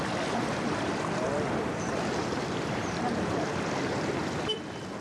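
Wind and waves at a rocky shoreline make a steady rushing noise, with faint voices of people talking. The noise drops abruptly near the end.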